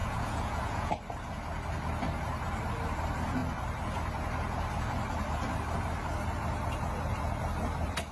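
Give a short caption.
Diesel engine of a KAMAZ crane truck running steadily as the truck drives slowly forward with a container hanging from its crane.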